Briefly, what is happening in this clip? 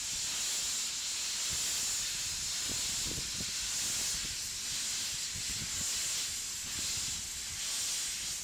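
Narrow-gauge 2-10-2T steam tank locomotive blowing steam from its open cylinder drain cocks.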